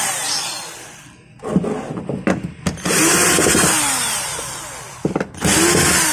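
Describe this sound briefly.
Cordless drill-driver run in three bursts, backing screws out of a TV's plastic back cover; each run starts loud and fades as the motor pitch drops. A few sharp handling clicks come just before the first run.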